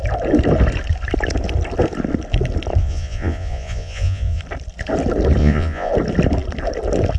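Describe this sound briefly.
Muffled underwater gurgling and sloshing of water around a submerged camera, rising and falling in irregular surges.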